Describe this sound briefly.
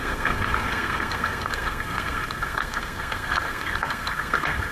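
Mountain bike rolling along a grass and dirt trail: steady tyre and ride noise with scattered sharp clicks and rattles from the bike.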